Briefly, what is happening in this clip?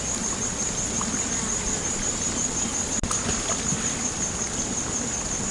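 Steady, high-pitched insect chirring.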